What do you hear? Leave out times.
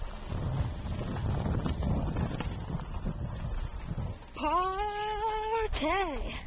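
Wind buffeting the microphone with the rattle and knocking of a Stingray bicycle being ridden along a road.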